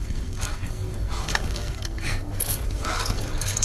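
Metal chain clinking with scattered light metallic clicks, over a steady low rumble.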